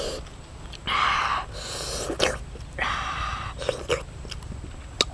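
Close-up eating sounds from a man eating grilled fish dipped in chili sauce: four breathy slurps, each under a second long, with lip smacks and chewing clicks between them.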